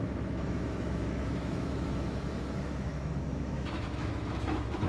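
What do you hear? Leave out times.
Takeuchi TB2150 excavator's diesel engine running steadily under working load.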